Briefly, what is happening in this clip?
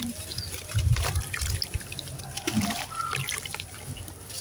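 Wet sand-cement chunks crushed by hand and crumbling into a basin of water.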